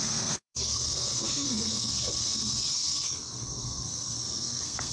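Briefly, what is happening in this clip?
Steady high-pitched drone of an insect chorus, with a faint low rumble beneath.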